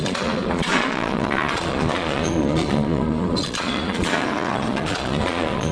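Factory machinery running with a steady low hum, overlaid by irregular thuds and clatter, loudest about a second in and again near four seconds.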